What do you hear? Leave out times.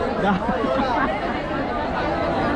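Crowd of many people talking at once: a steady, dense chatter of overlapping voices, with no single voice standing out.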